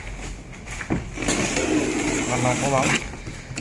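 Utility knife slitting the packing tape on a cardboard bicycle box: a couple of light knocks, then a rasp lasting about a second and a half from around the middle.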